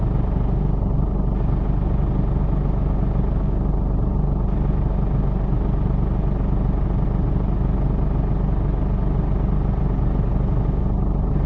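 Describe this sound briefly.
Valtra T174E tractor's six-cylinder diesel engine running steadily under load while towing a trailed field sprayer across a field.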